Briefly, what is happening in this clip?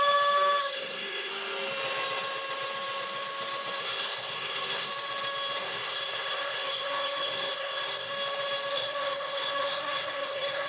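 DIYLILCNC desktop CNC machine cutting a cheese follower: its spindle motor runs with a steady high whine.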